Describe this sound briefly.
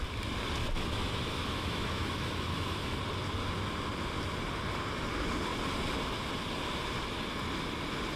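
Whitewater rapids rushing steadily around a kayak.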